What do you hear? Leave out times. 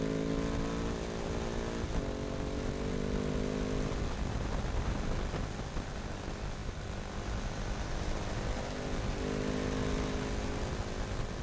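Husaberg single-cylinder motorcycle engine accelerating hard in repeated bursts, its pitch climbing and stepping down at each gear change.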